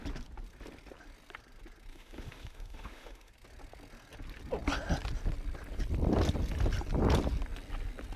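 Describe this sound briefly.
Mountain bike ridden over rough rocky singletrack: tyres and frame rattling and knocking over the rocks, with wind rumbling on the camera's microphone.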